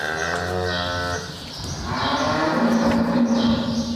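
A cow mooing: two long calls, the second slightly higher and louder.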